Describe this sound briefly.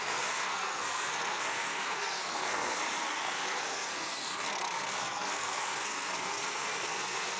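Turbocharged straight-six of a Chevrolet Caravan running steadily at high revs with the rear tyres spinning in a long burnout.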